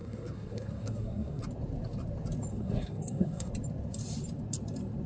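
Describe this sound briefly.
Cabin noise inside a slowly moving pickup truck: a steady low hum from the engine and road.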